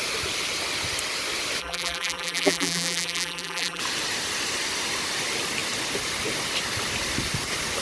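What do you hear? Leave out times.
Waterfall pouring from a cliff into the sea, a steady rushing hiss, with occasional low thumps and splashes from kayak paddling.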